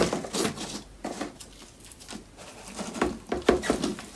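Hand spreading compost in a plastic storage drawer, the soil rustling and scraping in irregular strokes. Near the end more compost is tipped in from a plastic pot and patters down onto it.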